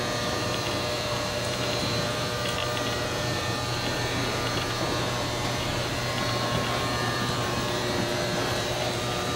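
Steady low hum and buzz with many steady tones, constant throughout, with a few faint soft ticks.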